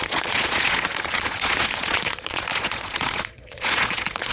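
Clear plastic bags of diamond painting drills being handled, the plastic crinkling in quick irregular crackles, with a short pause about three and a half seconds in.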